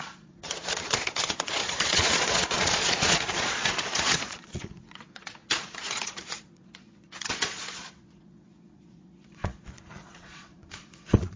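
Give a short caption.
Crumpled brown kraft packing paper crinkling and rustling as it is pulled out of a shipping box.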